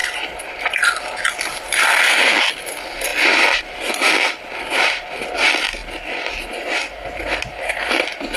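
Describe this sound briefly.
Freezer frost being bitten and chewed close to the microphone: a dense run of crackling crunches of packed white ice.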